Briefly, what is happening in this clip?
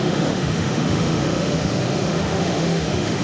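Several motorcycle engines running together at low speed as a group of riders passes, a steady, loud engine noise.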